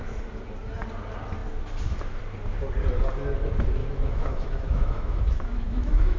A soundwalk through the Fine Arts Faculty building, Cuenca, Spain.
Luhd binaural microphones -> Sony PCM-D100